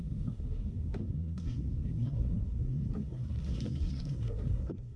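Steady low wind rumble on the microphone, with a few small clicks and a burst of splashing about three and a half to four and a half seconds in as a landing net is dipped into the water beside the kayak.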